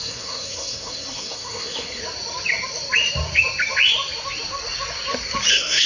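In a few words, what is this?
birds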